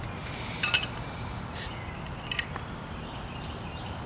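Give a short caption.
A few sharp metallic clicks and clinks from hands working at the cap of a 22-ounce glass beer bottle.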